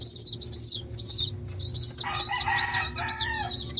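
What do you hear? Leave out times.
Pigeon squabs begging.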